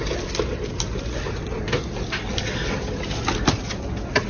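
Shop background noise: a steady low hum with a few faint clicks and rustles, as of goods being handled on shelves.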